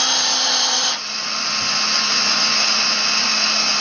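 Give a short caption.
Cordless DeWalt drill running steadily while a diamond bit grinds a hole through ceramic wall tile.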